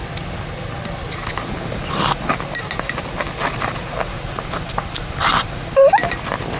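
Eating sounds: a metal spoon clinking and scraping in a glass bowl, sipping milk off the spoon twice, and chewing. Near the end there is a brief high, wavering hum of the voice.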